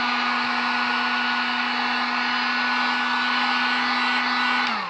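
Heat gun running steadily, its fan blowing with a low hum and a higher whine as it heats EVA foam. Near the end it is switched off and the motor's pitch falls as it spins down.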